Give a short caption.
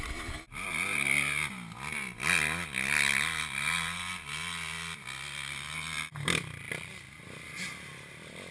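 Off-road dirt bike and quad engines revving up and easing off as they ride a dirt track, the pitch stepping with gear changes. The sound is close to the bike on the onboard shots.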